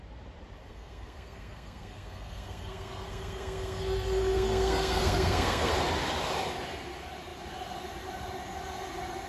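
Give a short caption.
A train running through at speed, hauling two new Merseyrail Class 777 electric units.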